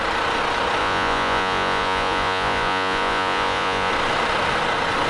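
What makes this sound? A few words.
bus engine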